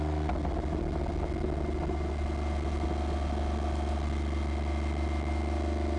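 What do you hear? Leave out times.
Sport exhaust of a 2003 Porsche 911 Carrera 4's 3.6-litre flat-six, heard close at the tailpipe while driving. It cruises at steady revs.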